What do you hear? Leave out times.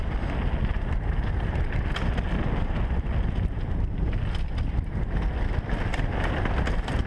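Wind buffeting a helmet-mounted camera's microphone at speed, over the steady rumble of mountain-bike tyres on a dirt trail, with frequent small clatters from the bike over rough ground.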